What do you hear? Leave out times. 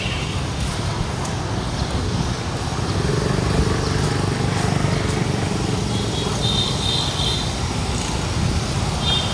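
Motorbikes running past on a paved lane, over steady low outdoor noise.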